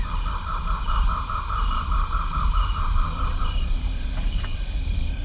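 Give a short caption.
Outdoor animal ambience.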